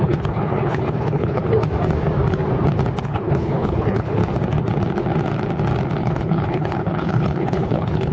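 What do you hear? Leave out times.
A dense barrage of fireworks shells bursting in rapid succession: many overlapping bangs and crackles with no break between them.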